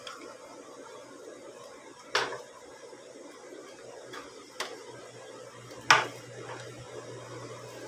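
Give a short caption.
Handling clicks and knocks from a Newifi D2 router being worked by hand as its power plug and cables are pushed in and its reset button pressed: about five sharp clicks.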